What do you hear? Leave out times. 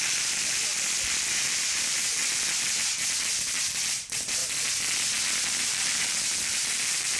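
Ground fountain firework spraying sparks.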